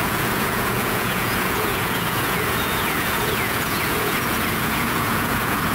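Pair of EMD SD40E diesel locomotives running as they approach from a distance, a steady low engine rumble. A few short bird chirps come through in the middle.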